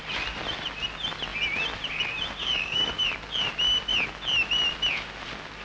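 A small bird chirping: a rapid series of short, high, falling notes, about three to four a second, that stops about five seconds in.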